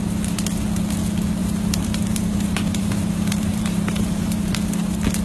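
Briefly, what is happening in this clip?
Wildfire burning in cedar trees and dry grass: a busy crackle of scattered sharp pops, over a steady low hum.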